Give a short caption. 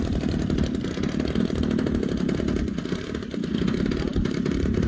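Engine of a 1/3-scale RC plane running with its propeller spinning, carrying on through the plane's takeoff run along the strip.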